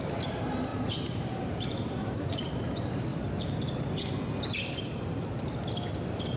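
Fencers' shoes squeaking and clicking on the piste during an épée bout: irregular short, high squeaks a second or so apart, over a steady murmur of hall noise.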